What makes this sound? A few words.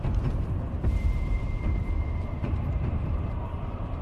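soundtrack rumble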